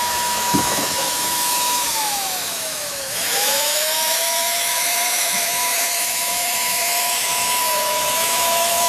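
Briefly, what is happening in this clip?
Wagner Flexio 2000 handheld paint sprayer running while spraying, a steady high turbine whine over a rushing hiss of air and paint.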